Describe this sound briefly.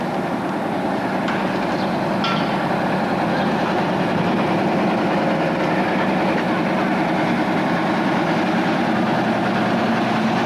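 Double-decker bus engine running close by.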